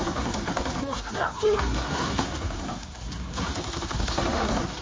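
Automatic fire from AK-pattern assault rifles: rapid, dense shots from more than one gun in a sustained exchange of fire.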